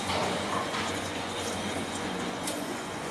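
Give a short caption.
Historic Carris tram number 571 running on street rails through a curve.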